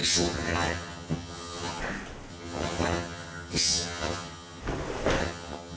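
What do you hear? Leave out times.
Karate side kicks thrown in silence.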